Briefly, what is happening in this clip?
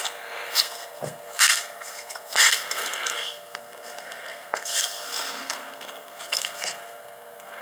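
Clear plastic lid being pried off a paper takeout soup cup: a series of sharp plastic crackles and snaps.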